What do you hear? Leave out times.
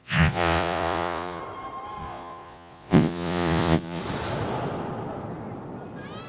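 Aerial firework shells bursting.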